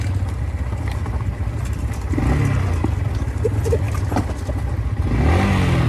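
Yamaha motorcycle engine running at low speed over a stony dirt trail, the throttle opened twice, its pitch rising and falling, about two seconds in and again near the end.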